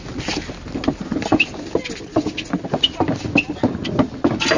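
Footsteps on weathered wooden planks: a steady run of hollow knocks, about three to four a second, with a few short high squeaks.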